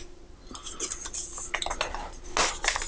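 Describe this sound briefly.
Soft rustling of a folded paper certificate being handled and unfolded over an open cardboard ink box.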